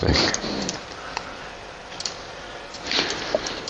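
A few faint computer mouse clicks, spaced about a second apart, with a small cluster near the end.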